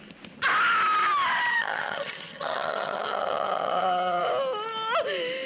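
A woman screaming. A long scream starts about half a second in and falls in pitch, then a second scream is held and wavers. A hoarse, rough cry follows near the end.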